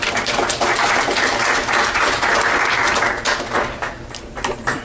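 Audience applauding, thinning out to a few last claps near the end.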